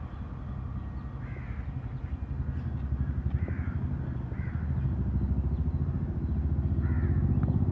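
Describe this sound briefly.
WDP4D diesel locomotive's EMD 16-cylinder two-stroke engine approaching at the head of a passenger train: a low rumble that builds.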